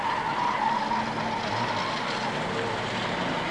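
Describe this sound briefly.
Superbanger race cars' engines running as a pack laps an oval track, a steady blend of several engines with individual engine notes rising and falling as cars pass.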